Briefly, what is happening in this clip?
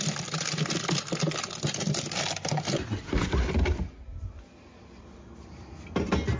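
Rustling and knocking as tangerines are put into a plastic fridge crisper drawer.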